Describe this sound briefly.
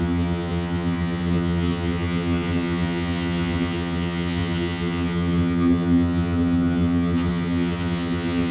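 Combine harvester running steadily while harvesting, heard from inside the cab: a constant engine and machinery drone with a deep hum and a faint high whine.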